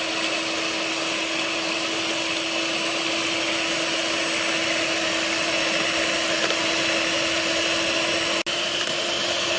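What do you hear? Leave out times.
Electric hand mixer (IKON) running steadily, its twin beaters whisking eggs in a stainless steel bowl.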